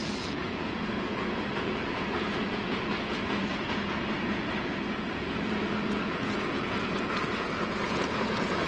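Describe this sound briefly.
Steady rush of flowing river water, even and unbroken.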